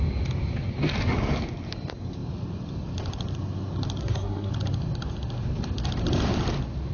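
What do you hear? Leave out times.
Car cabin noise while driving: a steady low engine and road rumble, with several brief louder surges of noise spread through.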